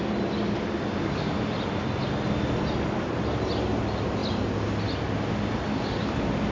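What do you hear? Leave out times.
City street ambience: a steady low hum of traffic and engines.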